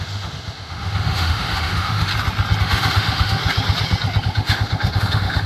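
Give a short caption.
Diesel engine of a site concrete mixer running steadily with a rapid chugging beat while it mixes concrete for casting.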